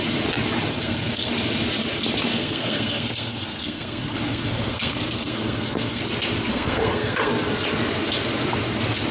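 Small prawns being cleaned with a knife over a stainless steel sink: faint scattered clicks and drips, the sharpest about five and a half seconds in, over a low steady hiss.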